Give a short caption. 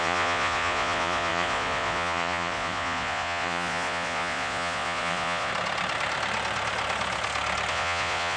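Porsche-Diesel Master tractor's four-cylinder air-cooled diesel engine running steadily at low speed with a fast diesel clatter as the tractor drives slowly.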